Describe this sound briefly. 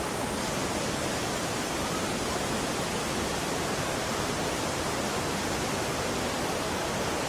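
Waterfall running, a steady even rush of falling water.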